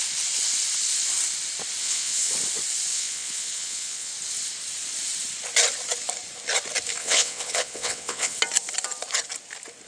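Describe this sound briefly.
Flour frying in hot deer-fat drippings in a steel skillet to make a roux for gravy: a steady hissing sizzle.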